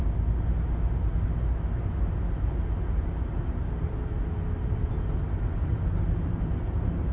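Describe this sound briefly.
Road and engine noise inside a moving car.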